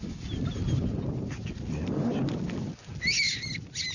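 A rabbit screaming, one loud high-pitched squeal about three seconds in, as the whippet catches it. Before that, a low rumbling noise on the microphone.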